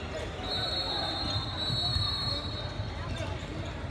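Indoor basketball gym during a game: a ball bouncing on the hardwood floor in a large echoing hall. A high, steady whistle-like tone sounds from about a second in for roughly two seconds.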